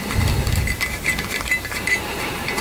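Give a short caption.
Small clicks and light taps of a screwdriver and small screws being worked into a black plastic 3D-printer part by hand.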